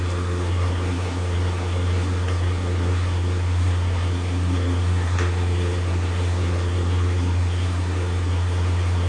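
Steady low hum under an even hiss as khaja fry gently in ghee in a steel kadhai on a low gas flame, with two faint taps of a steel slotted spoon, one about halfway through.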